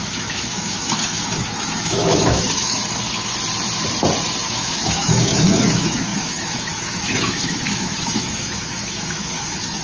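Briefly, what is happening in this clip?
Kitchen faucet's pull-down sprayer running water over a plastic hummingbird feeder base in a stainless steel sink as it is rinsed with water only, with occasional knocks.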